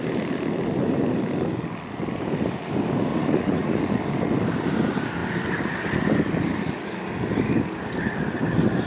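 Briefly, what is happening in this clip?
Racing kart engines buzzing as several karts lap the circuit.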